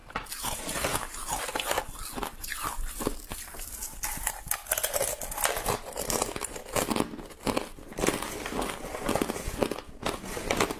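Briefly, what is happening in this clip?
Someone biting and chewing frost-covered ice, a steady run of crisp crunches and crackles as the ice and freezer frost break between the teeth.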